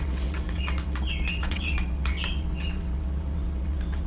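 Keystrokes on a computer keyboard: a scattering of separate key taps over a steady low hum, with a few short high chirps about one to three seconds in.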